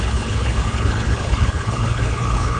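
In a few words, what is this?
wind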